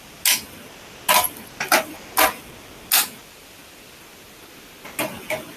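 A series of sharp, irregularly spaced clicks, about seven over the first three seconds, then two fainter ones near the end.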